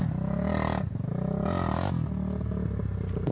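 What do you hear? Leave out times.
Several quad bike engines revving up and down in quick, repeated surges, with scraping and clatter. In the first part a bogged quad is revved hard as it is pushed up a muddy bank out of a stream.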